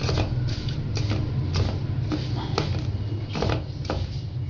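Hand mixing flour in a metal bowl: soft rustling with irregular light scrapes and taps against the metal, about two or three a second, over a steady low hum.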